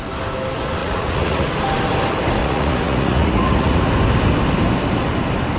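Sea waves breaking and washing up a sandy beach in a foamy rush, the surf swelling to its loudest about four seconds in, then easing back.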